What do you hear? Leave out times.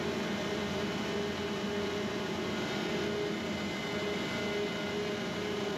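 Heavy fuel oil purifier, a centrifugal separator, running alongside engine-room machinery: a steady, unbroken hum with a few constant tones.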